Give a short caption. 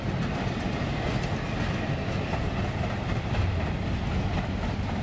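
CN double-stack container train's well cars rolling past, a steady rumble of steel wheels on rail with clickety-clack over the rail joints.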